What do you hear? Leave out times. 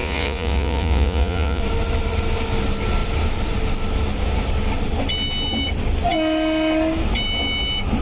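WAP-5 electric locomotive's horn blowing long steady blasts over the rumble of the train at speed.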